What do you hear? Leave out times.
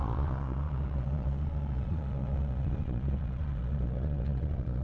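Motorcycle engine running steadily at low speed through a turn.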